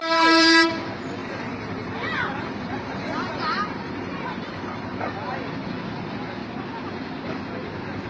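A vehicle horn sounds once near the start: a single short, steady honk, the loudest thing here. After it comes the steady din of a busy street market, with traffic and people talking in the background.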